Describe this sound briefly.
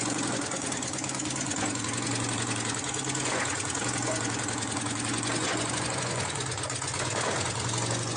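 Engine of a quad-bike-based walking robot running steadily at low speed.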